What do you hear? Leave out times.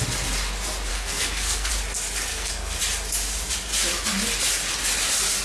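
Scissors cutting dry hair: a scattered series of short, crisp snips, over a steady low hum.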